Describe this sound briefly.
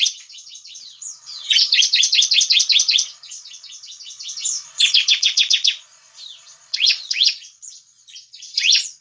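Bar-winged prinia singing loudly.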